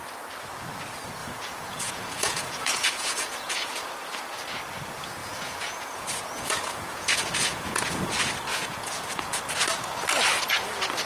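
Tennis balls being struck with rackets and bouncing on a clay court: a scattering of sharp hits, the loudest about six and a half seconds in when the near player serves, with another hit about nine and a half seconds in on the second serve.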